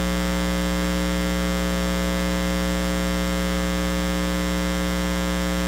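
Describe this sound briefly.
Steady electrical mains hum in the audio feed, a buzzy drone made of many evenly spaced tones, unchanging throughout.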